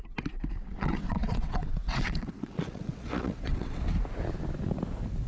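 Irregular crunching and knocking on packed snow, like footsteps and handling, over a low rumble of wind on the microphone.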